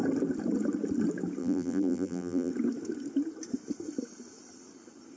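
Exhaled air bubbling out of a scuba regulator's exhaust, heard underwater: a gurgling rush of bubbles that fades out about four seconds in, as the exhalation ends.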